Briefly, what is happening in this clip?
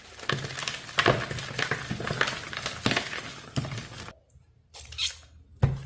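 Hands crushing and crumbling a dyed gym-chalk reform block: irregular crunches and crackles with soft, powdery crumbling, broken by two short pauses.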